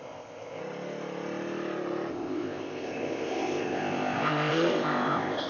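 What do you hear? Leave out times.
Pulse Adrenaline 125 motorcycle's single-cylinder four-stroke engine accelerating from a junction.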